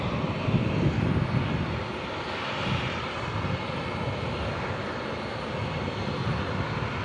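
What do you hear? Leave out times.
Embraer E175 regional jet's twin turbofan engines running as it taxis, a steady jet hum with a few louder low swells.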